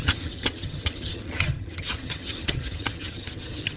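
Baseball trading cards being flipped through by hand, a faint run of soft clicks and slides as each card is moved, with one low thump about one and a half seconds in.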